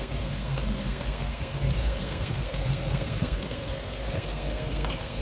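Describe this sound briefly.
Salmon fillets sizzling on a grill over open flame, with fat dripping from the fish flaring the fire up: a steady hiss and crackle over a low rumble, with a few sharp pops.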